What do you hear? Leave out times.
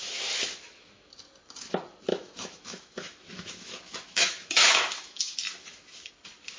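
A knife and a cake server clicking, knocking and scraping against a baking dish as a piece of crumbly cake is cut and lifted out.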